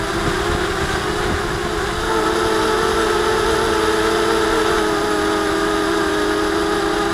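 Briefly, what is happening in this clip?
Blade 200 QX quadcopter's brushless motors and propellers whining steadily, heard close up from on board.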